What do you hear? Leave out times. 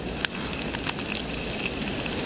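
Bacon frying in a metal mess tin on a gas camping stove: a steady sizzle with frequent small crackles and pops.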